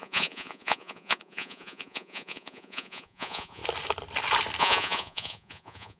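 Small cardboard LEGO box being punched open and its contents handled: a run of sharp clicks and taps of card, then a denser rustle of cardboard and plastic from about three seconds in, easing off about two seconds later.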